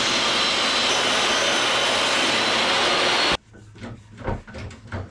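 Table saw running and ripping a wooden board, a loud steady cutting noise that cuts off abruptly about three and a half seconds in. A few light knocks and handling sounds follow.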